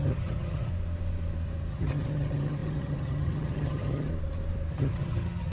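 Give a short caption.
Honda CB1100EX's air-cooled inline-four engine running on the move.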